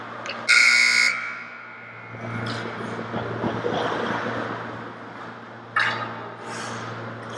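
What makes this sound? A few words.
whistle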